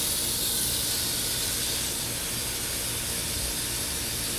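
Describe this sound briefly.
Garden hose pistol-grip spray nozzle spraying water: a steady hiss of the spray.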